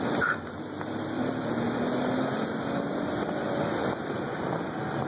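1995 Jeep Wrangler driving in gear, heard from inside the cabin: engine note rising as it accelerates, over steady road and wind noise. A short sharp sound a little under half a second in is the loudest moment.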